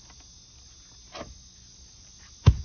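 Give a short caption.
Steady, high-pitched chorus of insects.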